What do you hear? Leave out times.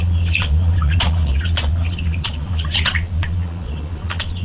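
A puppy pawing and splashing in rainwater held in an upturned garbage can lid, a run of small wet slaps, drips and splashes.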